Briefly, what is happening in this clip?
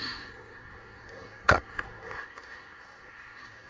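A boulderer's soft breathy puffs as he hangs on an overhanging sandstone roof.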